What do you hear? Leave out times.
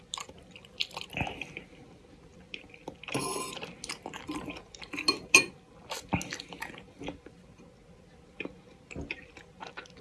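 A person eating udon noodle soup: slurping noodles and chewing, with irregular wet clicks and smacks.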